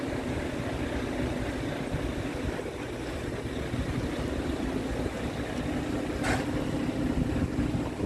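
Scania R truck diesel engine idling steadily, with uneven wind buffeting on the microphone and a short burst of noise about two-thirds of the way through.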